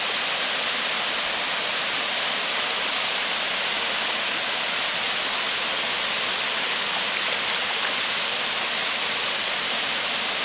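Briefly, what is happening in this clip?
Shallow river water rushing over a stony riffle: a steady, even rush with no breaks.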